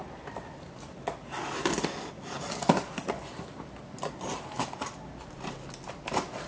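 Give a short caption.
A taped cardboard shipping box being opened by hand: scattered clicks, scrapes and rustles of tape and cardboard flaps.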